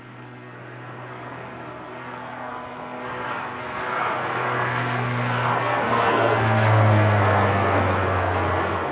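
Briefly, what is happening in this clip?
Bombardier Dash 8 Q400 twin turboprop taking off past the microphone.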